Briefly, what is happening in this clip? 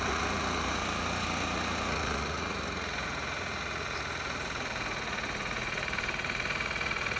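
Westwood diesel ride-on mower engine running.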